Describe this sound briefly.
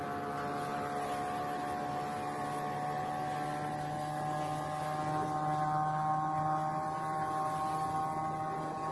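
Motorboat engine running steadily under way, its pitch rising slowly as it picks up speed.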